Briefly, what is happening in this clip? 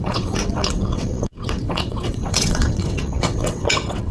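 Close-miked eating sounds: a person biting and chewing food, with crunchy bites and many small wet clicks.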